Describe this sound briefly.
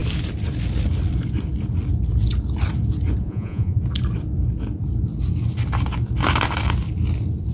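Freezer frost being bitten and chewed close to the microphone: irregular soft crunches and crackles.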